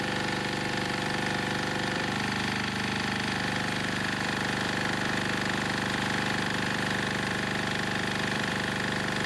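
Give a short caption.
Denyo single-cylinder diesel generator running steadily under a load of electric heaters of about 1.1 to 1.4 kW, on ordinary diesel fuel.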